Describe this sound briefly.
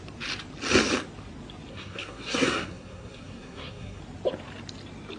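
A person slurping instant ramen noodles in four short hissy bursts.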